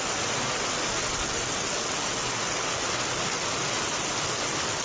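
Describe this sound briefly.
Heavy rain falling steadily on wet ground and puddles: an even, unbroken hiss.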